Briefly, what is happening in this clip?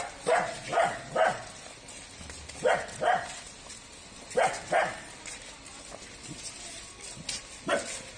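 A dog barking repeatedly, in short runs of two to four barks with pauses between.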